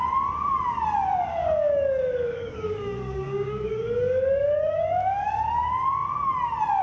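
Fire engine siren sounding a slow wail, its pitch sweeping down, up and down again in long glides: the siren marking a minute of silence.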